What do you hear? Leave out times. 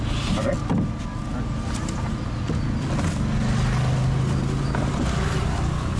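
A motor engine running steadily with a low hum, with a few sharp knocks over it.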